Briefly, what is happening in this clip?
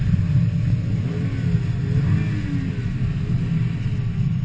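BMW straight-six engine held at high revs during a drift on a wet skid pad, the revs rising and falling with the throttle.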